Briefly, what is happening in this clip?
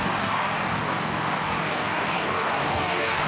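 Steady roar of freeway traffic.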